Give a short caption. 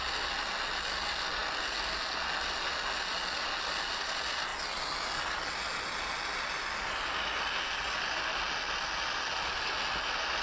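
Jeweller's gas torch running with a steady hiss while its flame heats a copper ring band to flow hard solder into the seam.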